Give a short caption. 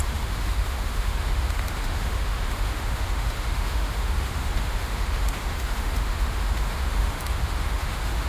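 Heavy rain falling steadily on leaves: a dense, even hiss with a low rumble underneath and occasional sharper drop ticks.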